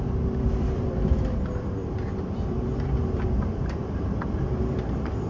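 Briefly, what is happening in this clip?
Inside a moving city transit bus: steady low engine and road rumble with a held engine tone, stepping louder a few times.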